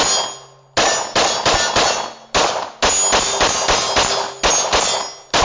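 A Sig P365 Macro 9mm pistol with a Faxon threaded barrel and compensator fires a string of about seventeen shots of 115-grain Magtech ammunition. The shots come in quick runs, each a sharp crack with a short fading tail.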